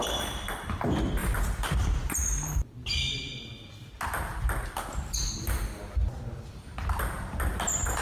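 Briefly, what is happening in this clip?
Table tennis ball clicking off the bats and bouncing on the table in quick rallies, many sharp pings in a row.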